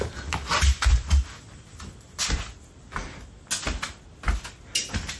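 Soft, irregular thumps and rustles, about a dozen over a few seconds and loudest about half a second in: footsteps of a person walking across tatami mats while carrying the phone.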